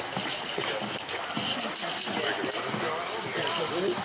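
Footsteps knocking on a wooden plank boardwalk as several people walk, with people's voices talking in the background.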